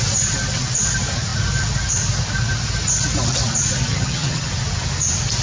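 Forest ambience: a short, high, falling chirp repeated roughly once a second from an insect or small bird, over a steady low rumble.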